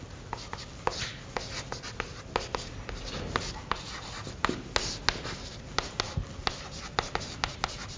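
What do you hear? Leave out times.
Chalk writing on a blackboard: a faint, irregular run of taps and scrapes as letters and symbols are written.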